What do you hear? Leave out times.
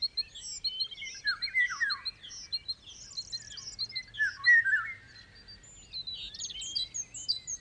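Small songbirds singing.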